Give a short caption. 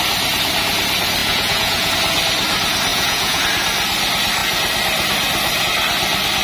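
Homemade band sawmill running steadily, its big belt-driven wheel spinning and the blade sawing through a log: a constant mechanical drone with a high whine.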